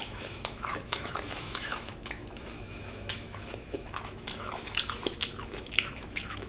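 Close-miked biting and chewing of a raw cauliflower floret: irregular crisp crunches, one or two a second.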